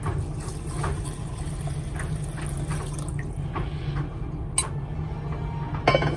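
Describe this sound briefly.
Water running in a kitchen during cooking.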